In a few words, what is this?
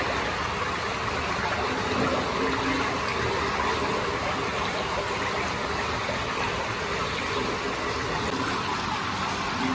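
swimming pool water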